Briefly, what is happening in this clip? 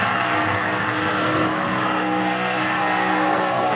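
Supercharged V8 in a Holden Commodore held at high revs through a long burnout, the rear tyres spinning and squealing on the pad.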